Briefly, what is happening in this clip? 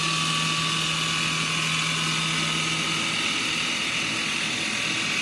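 Water-cooled diamond saw cutting through a stone block.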